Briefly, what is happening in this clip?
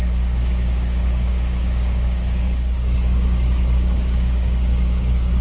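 Vehicle engine running at a steady idle, heard from inside the cab: a deep, even hum over a low rumble.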